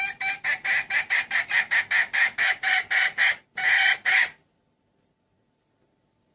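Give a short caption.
Red junglefowl hen calling, played as a lure call.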